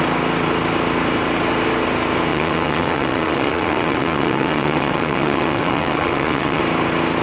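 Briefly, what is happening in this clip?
U-Mount leaf blower on a John Deere 1025R compact tractor, running steadily at a constant speed: an even engine drone under a broad rush of blown air.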